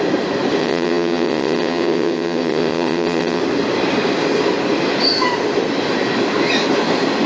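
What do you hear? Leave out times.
Freight train's tank cars and covered hopper cars rolling past, a steady, loud rumble of steel wheels on rail.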